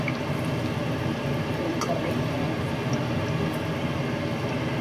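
Martabak parcels wrapped in spring-roll pastry shallow-frying in oil in a nonstick pan, a steady sizzle over a low hum. A metal spatula clicks against the pan twice, near the start and about two seconds in.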